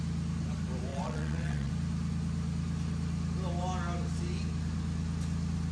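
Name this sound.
truck engine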